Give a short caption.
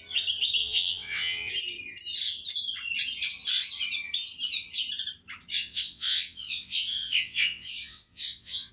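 Oriental magpie-robin singing loudly: a rapid, varied stream of high whistles, chirps and trills, broken only by brief pauses.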